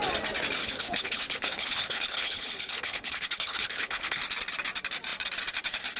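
Wooden wheeled rattles pushed along a paved street, making a continuous rapid rasping clatter, with crowd voices underneath.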